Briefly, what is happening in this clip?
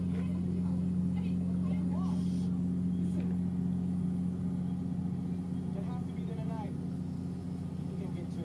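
Garlic frying gently in oil in a pot set in an electric rice cooker: faint scattered crackles over a steady low hum.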